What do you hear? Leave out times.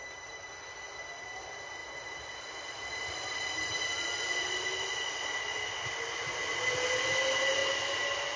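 Southern Class 377 Electrostar electric multiple unit pulling out and accelerating away: its traction whine climbs steadily in pitch over several steady high tones and wheel-on-rail noise.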